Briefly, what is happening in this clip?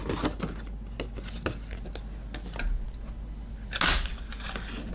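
Paper rustling and sliding on a wooden tabletop, and a few sharp clicks from a plastic CD jewel case being opened and handled.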